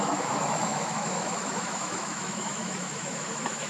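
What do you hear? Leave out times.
Steady outdoor ambience.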